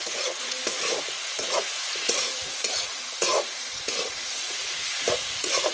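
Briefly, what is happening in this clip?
Metal spatula stirring and scraping chicken and potato pieces around a metal kadai, repeated scrapes at an uneven pace over a steady sizzle of frying oil.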